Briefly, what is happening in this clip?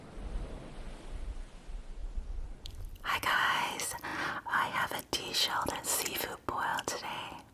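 Close-miked eating sounds: biting, chewing and wet mouth smacks of sauce-covered deshelled king crab and seafood boil.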